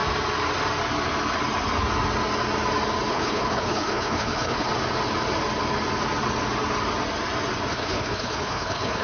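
Kearney & Trecker model 420 TF-17 universal milling machine running steadily at a low spindle speed setting of 15, its motor and gear drive giving a constant hum with a steady whine.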